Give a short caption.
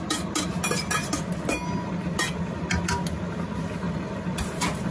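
Stainless steel container knocking and clinking against the rim of a large stainless steel stockpot as cooked vegetables are tipped and scraped out into it.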